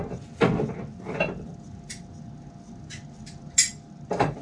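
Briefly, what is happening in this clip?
Containers and tools being handled and set down on a workbench: irregular clinks, taps and knocks.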